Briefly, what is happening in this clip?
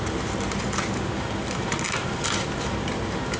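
Scattered light clicks and crinkles of a clear plastic carrier sheet being handled and pressed around a tumbler, about ten in all, over a steady low hum.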